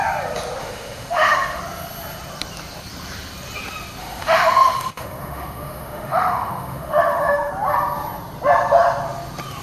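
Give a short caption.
A pack of leashed boar-hunting dogs calling out excitedly.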